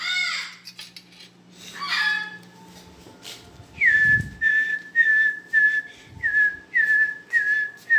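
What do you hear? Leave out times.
A parrot squawks, a series of harsh calls.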